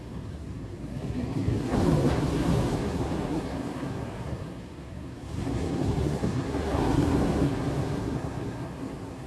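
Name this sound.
ocean waves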